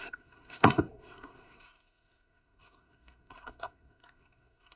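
A six-hole paper punch being handled and worked: a sharp click at the start, a heavier clunk just under a second in with a brief metallic ring, then a few soft clicks and rustles.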